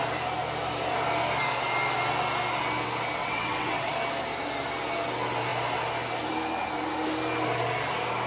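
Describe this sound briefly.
HART Pet Glide vacuum cleaner running steadily over carpet: a constant motor rush with a whine that wavers slightly in pitch.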